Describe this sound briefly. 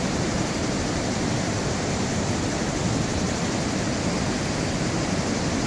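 Water tumbling over rocks in a small mountain cascade, a steady, loud rush that does not change.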